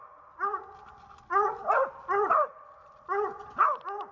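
Squirrel dog barking treed at the foot of a tree a squirrel has just climbed: a steady string of loud barks, about two a second.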